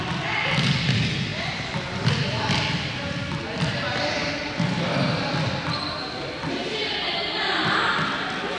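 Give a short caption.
Balls bouncing on a sports-hall floor, with indistinct voices echoing in the large hall throughout.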